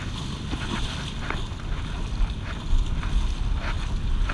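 Wind buffeting the microphone over surf washing around the wader's legs, a steady rushing with a heavy low rumble that grows stronger about two and a half seconds in.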